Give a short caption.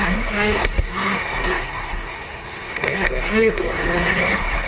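Suzuki RM85 two-stroke motocross bike engine revving hard, its pitch climbing and dropping over and over as the throttle opens and closes, with wind buffeting the helmet-camera microphone.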